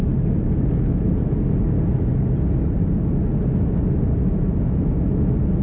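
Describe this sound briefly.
Airbus A330-200 jet engines spooling up to takeoff thrust, heard inside the passenger cabin.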